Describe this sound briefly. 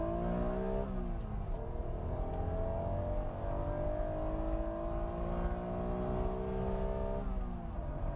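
Honda NSX's 3.0 L VTEC V6 at full throttle, heard from inside the cabin, its pitch climbing steadily as the car accelerates hard through the gears.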